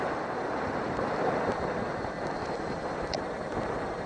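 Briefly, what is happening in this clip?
Steady rushing ride noise of a road bike at race speed in a pack, wind and tyre noise heard through a camera mounted on the bike.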